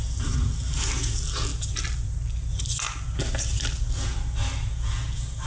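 Soft rustling and scraping of a paracord being twisted into a loop by hand over a plastic sheet protector, with two short sharp taps about two and a half and three and a half seconds in, over a steady low hum.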